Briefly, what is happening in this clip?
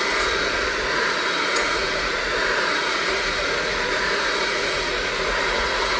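Electric hand mixer running steadily, its beaters churning a crumbly dough in a stainless steel bowl, with a few faint ticks scattered through.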